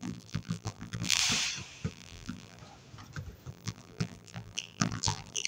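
Basketball game on a hard outdoor court: the ball bounces at an irregular pace, with a short burst of noise about a second in.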